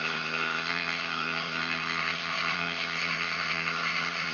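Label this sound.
model aircraft engine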